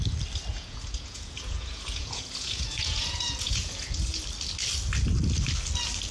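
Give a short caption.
Water splashing and dripping as a dog is bathed, in small irregular splashes.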